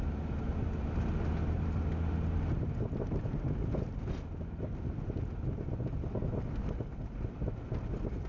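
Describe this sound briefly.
Inside the cab of a 1998 Jeep Grand Cherokee 5.9, its 5.9-litre V8 running with a low, steady hum while driving slowly over a rough sandy track. Scattered knocks and rattles come from the body and suspension over the bumps.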